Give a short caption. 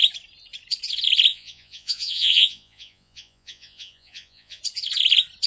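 Bittern chick cheeping.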